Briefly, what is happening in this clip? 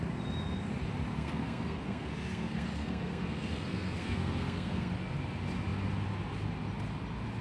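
Steady street ambience, mostly a low rumble of passing traffic.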